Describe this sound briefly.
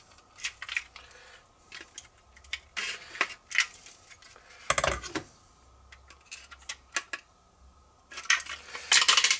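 Metal pliers scraping, clicking and prying inside a 3D-printed PLA model engine block as pieces are pulled out of its cavities.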